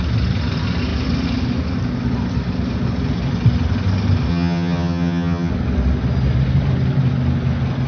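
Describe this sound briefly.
City street traffic with a heavy vehicle's engine running close by, a steady low rumble.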